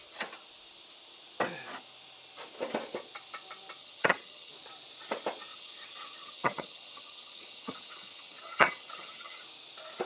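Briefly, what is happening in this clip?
Hand tools knocking and tapping on building materials.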